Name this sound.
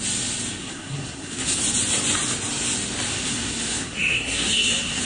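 hair rubbing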